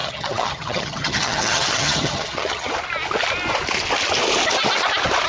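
Swimming-pool water splashing and sloshing as people move in it, with voices calling out over it and one rising cry near the end.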